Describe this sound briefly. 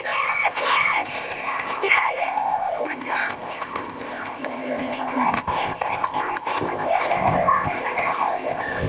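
A crowd of spectators shouting and cheering, with many high-pitched voices calling out over one another.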